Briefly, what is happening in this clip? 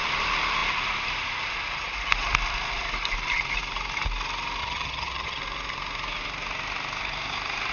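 Go-kart engine heard from on board the kart, its pitch climbing as the kart accelerates and dropping back as it lifts off, several times over, over a steady rush of road and wind noise.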